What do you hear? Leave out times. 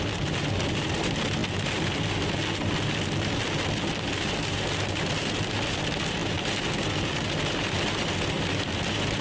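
Heavy rain on a moving car, heard from inside the cabin: a steady, even hiss with no letup.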